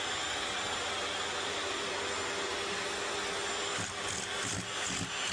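Vacuum cleaner running steadily at its hose nozzle, a high airy whine. From about four seconds in it wavers, with a few short catches.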